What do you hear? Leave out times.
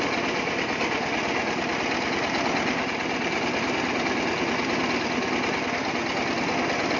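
Small belt-driven rice milling machine running steadily while milling rice, a continuous mechanical drone that does not change.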